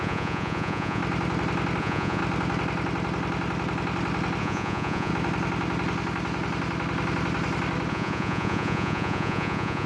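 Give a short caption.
Small horizontal diesel engine driving a winch, running steadily.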